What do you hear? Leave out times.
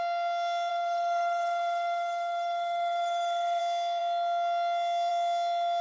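Federal Signal STH-10 mechanical outdoor warning siren sounding one steady, unwavering tone at full speed during its weekly test.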